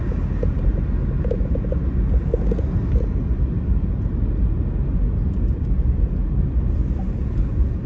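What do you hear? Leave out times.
Steady low rumble of a car driving, heard from inside the cabin: road and engine noise.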